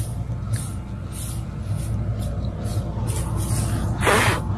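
Combine harvester's engine running steadily with a low hum, its separator switched off. Short bursts of rustling come over it, the loudest a little after three and a half seconds in.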